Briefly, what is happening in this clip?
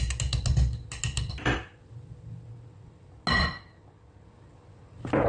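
Kitchen utensils and dishes knocking together.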